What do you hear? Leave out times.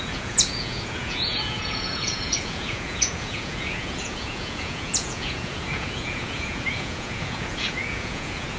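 Cattle mooing over and over in a herd.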